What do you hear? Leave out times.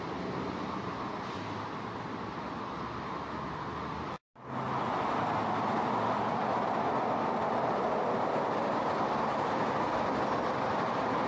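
Steady background hum of road traffic.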